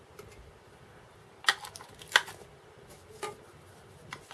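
AA batteries being pressed into the plastic battery compartment of a Garrett ACE 250 metal detector's control box: about four sharp clicks, roughly a second apart, with a few fainter taps.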